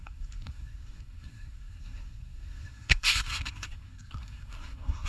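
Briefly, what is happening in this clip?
A quad engine runs faintly in the background under a steady low rumble.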